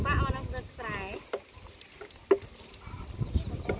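A person's voice speaking briefly during the first second and a half, then two sharp clicks about a second apart, followed by a quieter stretch.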